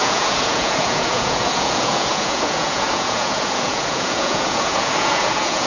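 Steady rush of a waterfall, an even hiss of falling water.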